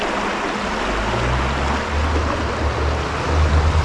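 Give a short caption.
Steady rush of a trout stream's running water.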